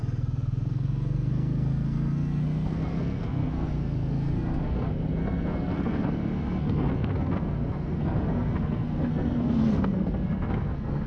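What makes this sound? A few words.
motorcycle engine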